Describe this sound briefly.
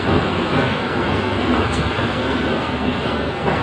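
A passenger train running over a steel truss bridge, recorded from an open carriage door: a loud, steady rumble of wheels on rails with frequent short clanks.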